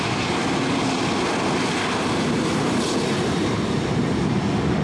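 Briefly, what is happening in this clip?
Jet engines of a Southwest Boeing 737 spooling up for takeoff with a rising whine.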